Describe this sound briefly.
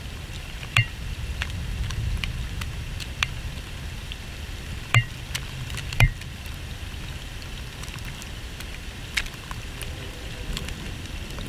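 Thunderstorm: a few sharp ticks.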